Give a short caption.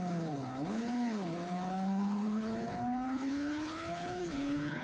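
Suzuki RG500 square-four two-stroke engine heard onboard, accelerating hard and shifting up through several gears, the revs climbing in each gear and dropping at each shift.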